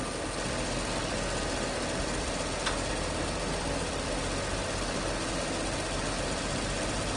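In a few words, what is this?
truck engine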